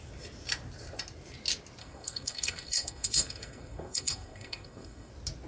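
Plastic LEGO bricks clicking as they are pressed together and handled, a string of irregular small clicks with the sharpest one about three seconds in.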